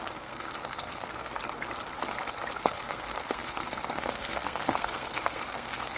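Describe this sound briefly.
Panko-breaded chicken tenders deep-frying in a pot of hot oil heated past 360°F.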